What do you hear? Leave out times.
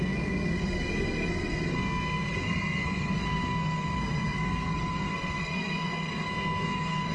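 HH-60G Pave Hawk helicopter heard from inside its open cabin: steady high turbine and transmission whine over heavy low rotor noise. The pitch of the whine shifts slightly a couple of times.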